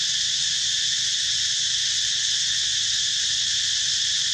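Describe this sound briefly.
Steady shrill insect chorus in the forest, an unbroken drone that holds the same level, with a faint low hum beneath.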